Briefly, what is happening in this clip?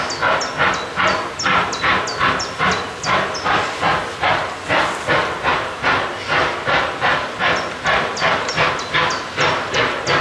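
Steam locomotive working hard.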